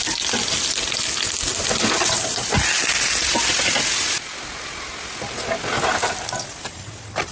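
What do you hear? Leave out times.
Meat-filled flatbread sizzling and crackling on a hot ridged grill pan.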